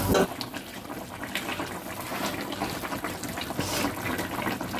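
Curry gravy simmering in a wide metal pan on a gas stove: faint bubbling with small scattered pops. A single sharp knock just after the start is the loudest sound.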